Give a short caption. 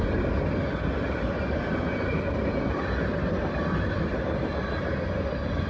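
Freight train of open-top hopper cars rolling past at speed.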